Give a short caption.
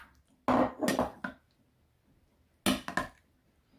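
Metal spoon clinking and scraping against ceramic bowls as fruit cocktail is spooned out of one bowl and stirred into a creamy mix. About ten sharp, irregular clinks, some ringing briefly, with short quiet gaps between them.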